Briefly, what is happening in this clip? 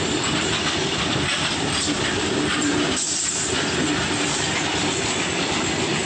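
Coal freight train's open steel wagons rolling past close by: a steady, loud rumble and clatter of wheels on the rails.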